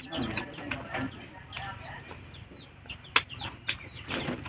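Eating by hand: chewing and fingers mixing rice and curry on a banana leaf, a string of faint clicks and smacks with one sharp click about three seconds in. Birds chirp in the background.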